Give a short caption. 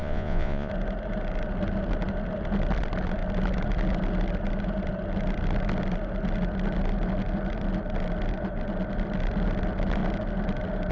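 Wind buffeting the microphone of a camera on a moving bicycle, with a steady low droning hum and rumbling road noise.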